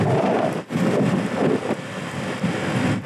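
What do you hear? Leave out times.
Wind buffeting the microphone of a 50cc motorbike in motion, in uneven gusty swells over road noise, cutting out briefly a couple of times.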